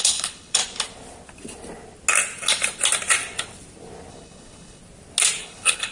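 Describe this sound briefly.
Sharp clicks and light clatter of an angle grinder being handled while its disc is changed and a flap disc is fitted to the spindle.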